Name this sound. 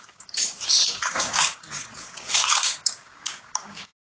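dry leaf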